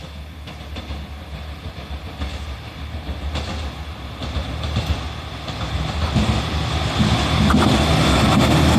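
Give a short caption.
JR Shikoku 2000 series diesel tilting train passing through the station while accelerating.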